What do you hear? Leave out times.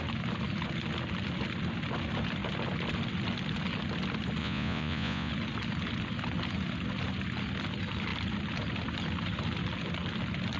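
Light rain falling steadily: a continuous hiss flecked with many small drop strikes.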